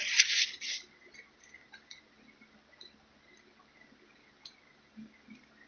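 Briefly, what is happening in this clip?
Rustling handling noise.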